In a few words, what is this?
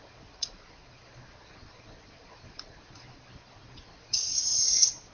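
servo motor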